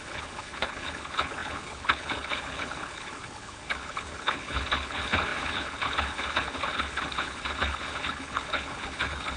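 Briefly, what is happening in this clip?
Small waves lapping against the hull of a small boat.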